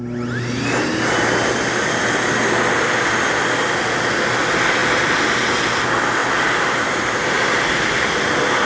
Sound effects > Objects / House appliances
MACHAppl-Samsung Galaxy Smartphone, CU Xlerator Excel Dryer, Dry Off Hands Nicholas Judy TDC
An Xlerator excel dryer drying off hands. Recorded at Target.
wind, Phone-recording, hands, fan, hand-dryer, dry-off